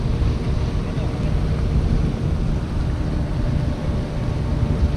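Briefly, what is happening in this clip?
Wind buffeting the microphone over gentle surf.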